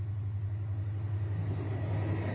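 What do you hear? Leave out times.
Bangladesh Railway diesel locomotive 2930 sounding its horn as it approaches: a short blast.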